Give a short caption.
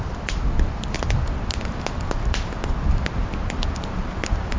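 Wood campfire crackling, with sharp pops and snaps at irregular intervals throughout.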